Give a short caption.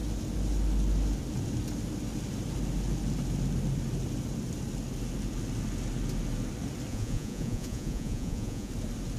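Road noise heard from inside a car driving on a wet, slushy road.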